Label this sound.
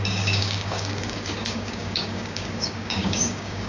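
spoon and pan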